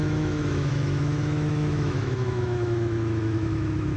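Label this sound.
snowmobile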